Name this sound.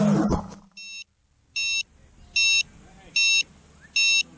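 drone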